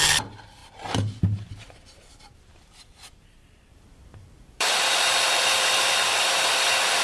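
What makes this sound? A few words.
belt sander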